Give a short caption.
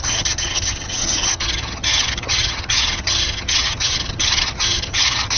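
A colouring tool scratching across paper in long strokes with short pauses.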